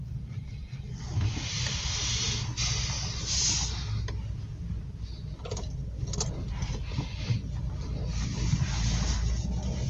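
Steady low hum and hiss inside a parked car's cabin, with a few faint rustles.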